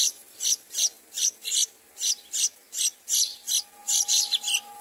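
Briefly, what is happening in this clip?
Yellow-vented bulbul nestlings begging for food.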